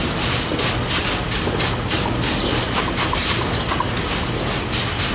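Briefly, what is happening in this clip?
Stiff-bristled hand brush sweeping and scrubbing oil-soaked corn cob absorbent granules across a hard surface: many short, scratchy brushing strokes.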